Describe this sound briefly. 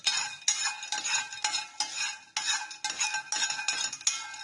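Raw peanuts being stirred with a spatula in a dry stainless steel pan: they rattle and scrape, and the pan rings.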